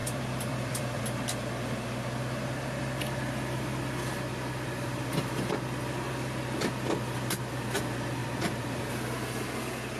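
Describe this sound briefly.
A Subaru Sambar truck's 660cc inline four-cylinder engine idling steadily, heard from inside the cab, with scattered sharp clicks and taps over it.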